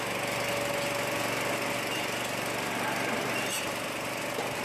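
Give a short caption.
Small engine running steadily to power a hydraulic log splitter, with scattered sharp cracks and knocks as rounds of wood split and the pieces fall onto the conveyor.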